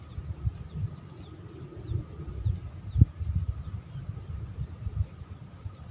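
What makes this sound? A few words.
bird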